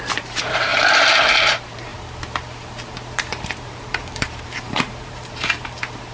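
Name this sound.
foil pouch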